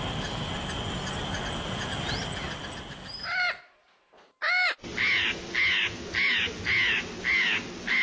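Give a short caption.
Birds calling outdoors.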